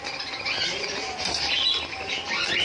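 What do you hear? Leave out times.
Thick jaggery syrup boiling hard around whole potatoes in a pan, bubbling and popping irregularly.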